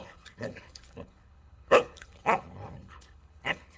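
Husky giving a string of short, sharp barks, the loudest about one and a half seconds in.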